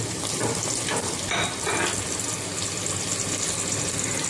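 Chopped onions and whole spices (bay leaf, cloves, cardamom, cinnamon) sizzling steadily in hot oil in a pot. There is one sharp tap about one and a half seconds in.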